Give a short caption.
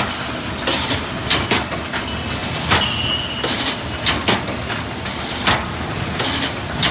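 Hinge joint field fence weaving machine running.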